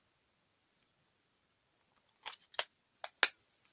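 Small hard-shell manicure set case being handled: near silence, then about four sharp clicks and taps in the second half.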